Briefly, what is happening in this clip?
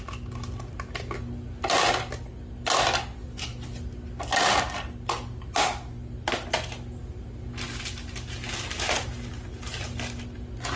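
Small metal PEX plumbing fittings clinking and clattering as they are handled, in a run of irregular sharp clicks.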